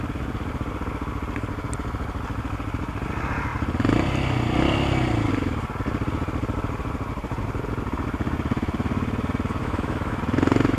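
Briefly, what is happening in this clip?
Off-road motorcycle engine revving up and down as it is ridden hard along a rough dirt trail.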